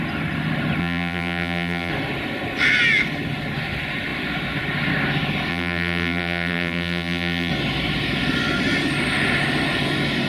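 A crow caws once, a short loud call about two and a half seconds in, over the steady distant hum of an approaching Class 64 diesel locomotive hauling a passenger train, which grows slightly louder in the second half.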